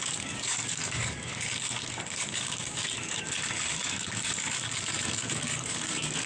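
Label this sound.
plastic wrapper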